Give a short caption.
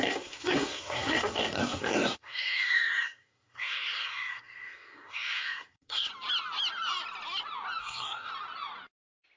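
A run of different animal calls, cut together one after another with abrupt changes.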